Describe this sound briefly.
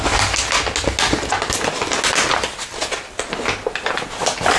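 Paper takeout bag and sandwich paper wrapping crinkling and rustling as hands open the bag and unwrap a sandwich.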